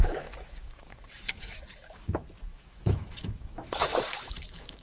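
Hollow knocks and thumps on a small metal boat's deck and hull, loudest just after the start, then a few lighter knocks, and a brief splash of water about three and a half seconds in as a hooked fish swirls at the surface beside the boat.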